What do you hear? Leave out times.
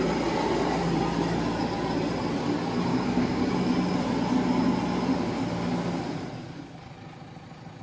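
JCB 3DX backhoe loader's diesel engine running under load while the front bucket pushes soil; the engine note rises and falls.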